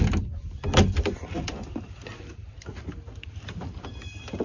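A pop-up camper's metal door latch is worked and the door pushed open, giving two sharp knocks, the louder about a second in, followed by a few light rattles and clicks.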